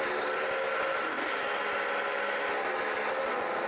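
Three-cylinder snowmobile engine running steadily, with no radiator in its looped cooling circuit, being run hot on waterless coolant.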